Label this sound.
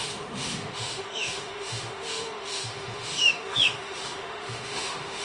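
birds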